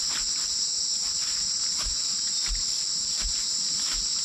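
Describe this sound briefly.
Steady chorus of forest insects, a continuous high-pitched buzz, with faint scattered clicks and rustles.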